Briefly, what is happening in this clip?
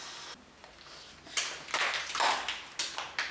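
Whipped-cream pie, with ketchup and mayonnaise on it, squelching as it is pushed and rubbed into a face.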